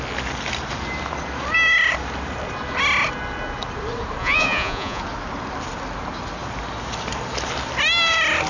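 Tabby-and-white stray cat meowing: three short meows in the first five seconds, then a longer one near the end.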